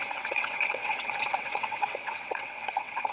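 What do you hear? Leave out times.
A large crowd applauding and cheering, the clapping thinning out and the whole sound fading steadily.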